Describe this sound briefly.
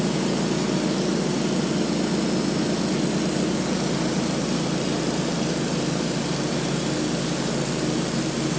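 Portable sawmill running steadily at an even pitch while sawing through a large white oak log.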